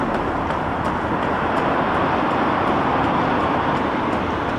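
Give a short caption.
A vehicle going by.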